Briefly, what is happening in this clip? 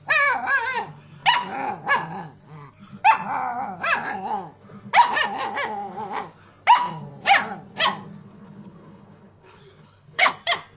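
Two-month-old Alaskan Malamute puppy 'talking': a run of about a dozen short whining, grumbling calls with a wavering pitch that bends up and down.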